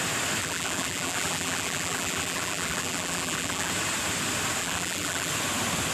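Steady, even hiss of background noise with no other sound on top.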